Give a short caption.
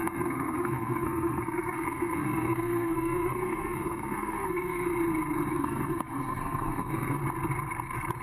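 Minsk motorcycle's two-stroke single-cylinder engine running, heard from the bike itself, its pitch rising and falling as the throttle is opened and eased.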